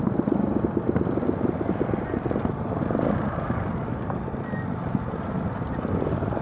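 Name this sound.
motorcycle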